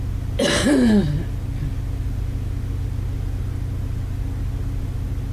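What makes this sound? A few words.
cough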